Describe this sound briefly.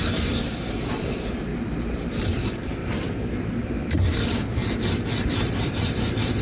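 Stiff bristle brush scrubbing and sweeping ash across the ceramic brick floor of a wood-fired pizza oven toward a metal dustpan, a steady scraping.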